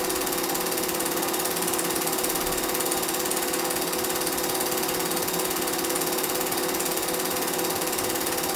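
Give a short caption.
Film projector running during the transfer of old silent game film: a steady mechanical clatter with a constant hum underneath.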